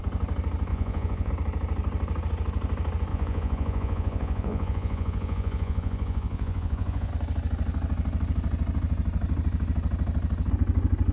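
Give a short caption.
BMW F650GS's 652 cc single-cylinder four-stroke engine running at a steady idle, warming up after a cold start.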